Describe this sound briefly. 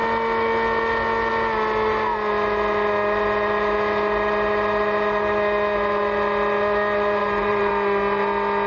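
Electric motor and propeller of an FPV flying wing whining steadily in flight, the pitch stepping down slightly a few times as the throttle is eased, with wind rushing past.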